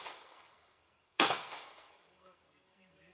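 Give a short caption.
Handgun shots during a practical pistol stage.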